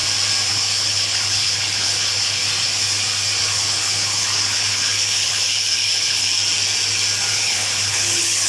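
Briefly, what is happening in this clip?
Handheld angle grinder grinding a steel pipe.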